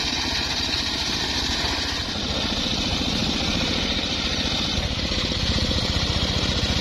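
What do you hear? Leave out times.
Homemade circular sawmill ripping an acacia log lengthwise: the large circular blade gives a steady high whine as it cuts through the wood, over a low machine rumble.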